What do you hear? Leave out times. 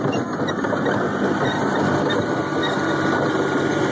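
Small garden tractor engine running steadily as it tows a train of barrel cars, with the cars rattling and clattering as they roll over rough grass.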